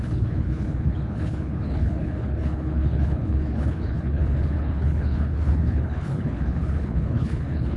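Steady low outdoor rumble with light footsteps on pavement ticking about twice a second at walking pace.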